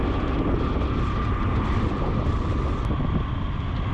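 Steady rush of wind on the microphone mixed with engine and road noise from a motor scooter being ridden.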